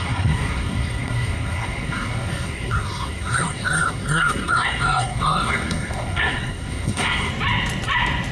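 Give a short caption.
Beagle puppies yipping and whining: runs of short rising-and-falling cries.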